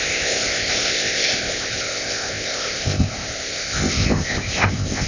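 A steady, even hiss with no distinct bird calls standing out.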